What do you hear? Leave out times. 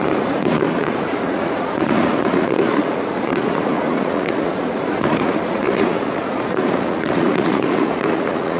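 Aerial fireworks shells bursting one after another.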